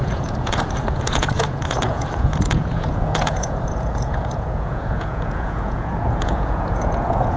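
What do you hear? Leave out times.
Crackling and rustling of leaves and twigs handled close to a body-worn camera.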